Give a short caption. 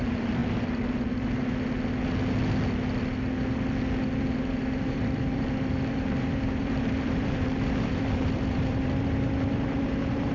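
Electric motor whine of a long-range FPV drone, a steady tone with wind rushing over the onboard camera's microphone.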